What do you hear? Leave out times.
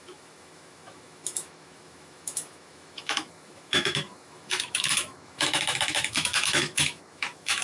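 Typing on a computer keyboard.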